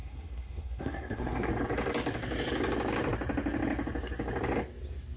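Servo-driven rotating gearbox actuators of a Stewart motion platform running as the controller parks them: a grainy mechanical buzz that starts about half a second in and stops about a second before the end.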